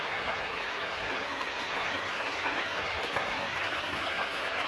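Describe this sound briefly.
Shallow creek running over rocks: a steady rush of water that slowly grows louder, with a few low thumps now and then.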